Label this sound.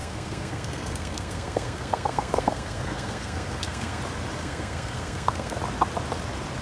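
chicken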